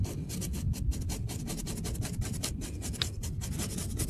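Paintbrush scrubbing back and forth over 2 mm construction card, blending pastel-chalk weathering powder into the scored stone flags. Faint, quick strokes at about four a second.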